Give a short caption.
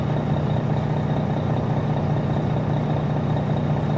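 2002 MCI D4000 coach's Detroit Diesel Series 60 diesel engine, heard from on board, running at a steady speed.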